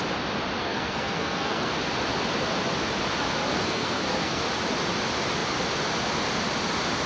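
Horseshoe Falls at Niagara: the steady, loud rush of a huge volume of falling water, an even roar with no breaks or changes.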